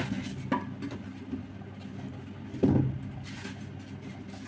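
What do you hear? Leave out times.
Handling of packaging.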